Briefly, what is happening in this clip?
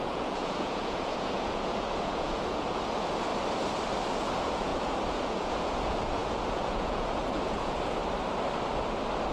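Pacific surf washing steadily onto a beach in a strong wind, with wind buffeting the microphone in a low rumble.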